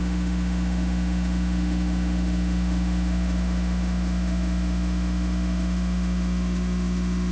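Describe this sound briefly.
Steady electrical hum under an even hiss, with no other sound: the noise of a transfer of silent archival film.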